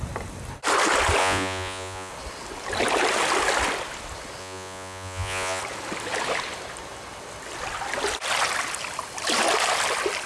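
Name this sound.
water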